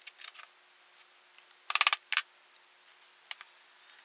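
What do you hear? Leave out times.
Metal tools and small-engine parts clicking and clinking as a flywheel puller is fitted to the engine's finned flywheel.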